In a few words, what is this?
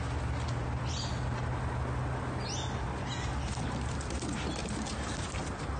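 dog footsteps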